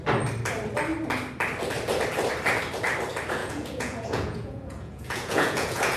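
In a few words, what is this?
applause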